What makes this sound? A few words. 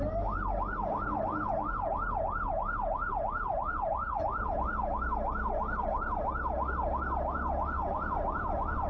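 siren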